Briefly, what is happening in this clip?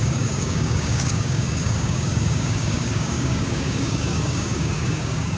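Steady outdoor background noise: a continuous low rumble with a thin, steady high-pitched hiss above it and no distinct events.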